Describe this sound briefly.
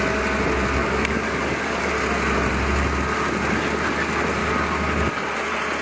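Diesel engines of heavy earthmoving machinery running.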